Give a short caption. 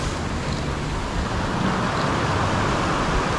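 Small sea waves washing in and breaking over a rocky, seaweed-covered shore in a steady wash of surf.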